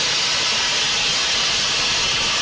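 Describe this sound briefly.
Bridge saw's large circular diamond blade cutting through a row of granite blocks: a loud, steady grinding hiss that holds an even level throughout.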